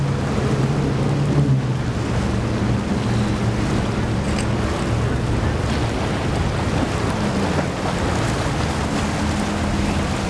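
Triple Mercury 275 outboard engines on a Fountain 38 center-console fishing boat running at speed through choppy water: a steady engine drone that shifts a little in pitch, over the rush of spray and waves.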